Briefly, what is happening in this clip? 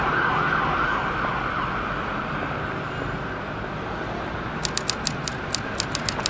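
An emergency vehicle's siren over street traffic.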